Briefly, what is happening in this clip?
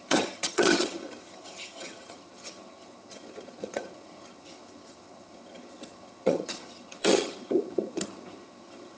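Flat plastic soccer ball being kicked with a bare foot and bouncing on a hard stone floor, with bare feet slapping the floor, in several short bursts of sharp taps and thuds with pauses between.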